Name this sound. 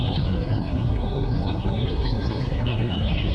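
birds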